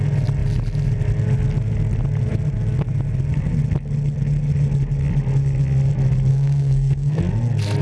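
Jet ski engine running at a steady high speed while the craft skims the water. About seven and a half seconds in the engine note dips and climbs back up as the jet ski banks through a turn, with one short burst of noise.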